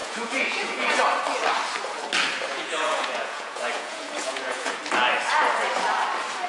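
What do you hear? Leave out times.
Overlapping chatter and calls from players in a gym, with volleyballs being hit and bouncing as short smacks and thuds throughout.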